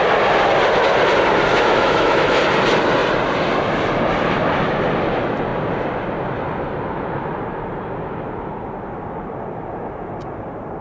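Boeing 787-9 airliner's turbofan engines at takeoff thrust as it lifts off and climbs away. The jet roar is loudest at first, then fades steadily and loses its high end as the aircraft pulls away.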